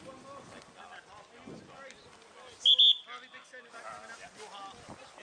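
Referee's pea whistle blown about three seconds in: one short, loud, trilling blast in two quick pulses, signalling the set piece to be taken. Distant players' shouts around it.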